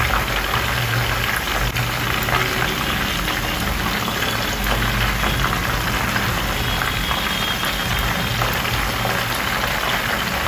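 Croaker fish pieces deep-frying in a pan of oil: a steady bubbling sizzle. The fish went into the oil frozen and is frying on low heat.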